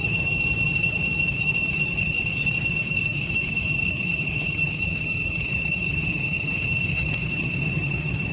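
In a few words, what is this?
vehicle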